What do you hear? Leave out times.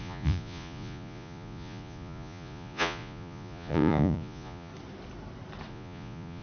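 Rolling pin working paratha dough on a marble pastry board, with hands folding and patting the dough. Four sharp knocks against the stone.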